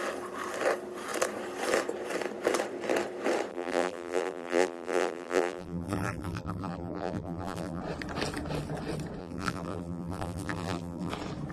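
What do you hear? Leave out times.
Close-up crunching and squeaky chewing of compressed cornstarch chunks, rapid and continuous. It comes in several clips cut one after another.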